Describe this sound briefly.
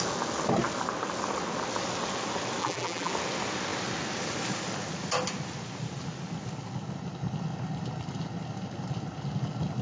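Gas burner flame hissing loudly, with a few sharp clicks.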